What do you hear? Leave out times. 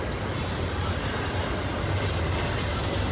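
Double-stack intermodal container cars rolling past on the main line, a steady low rumble of wheels on rail. Short spells of high-pitched wheel squeal come through now and then.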